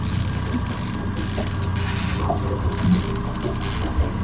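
Conventional saltwater fishing reel being cranked, its gears and clicker ratcheting in quick irregular runs over a steady low hum.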